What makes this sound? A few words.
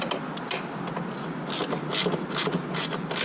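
socket ratchet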